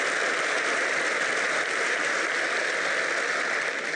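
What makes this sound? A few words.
audience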